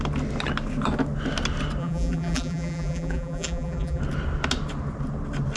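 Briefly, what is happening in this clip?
Scattered light clicks and taps of small metal parts and hand tools as a generator carburetor is reassembled.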